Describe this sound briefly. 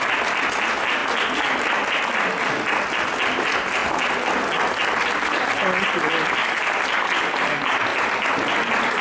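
Sustained audience applause: many people clapping, steady and even throughout.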